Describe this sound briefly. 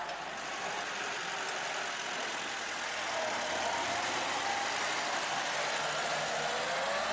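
Homemade mini tractor's engine running under load as it pushes snow with a front blade, its pitch rising and falling with the throttle.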